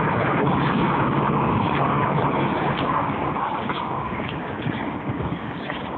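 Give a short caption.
A motor vehicle passing on the street.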